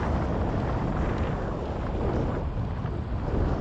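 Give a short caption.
Wind buffeting a GoPro action camera's microphone on a moving bicycle, a steady low rumble.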